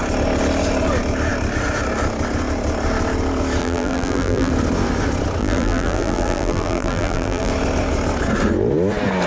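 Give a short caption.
Off-road dirt bike engines running at low speed, revving up and down over and over as they work through rocks.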